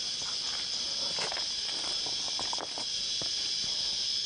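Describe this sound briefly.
A steady, high-pitched chorus of insects in dry bush.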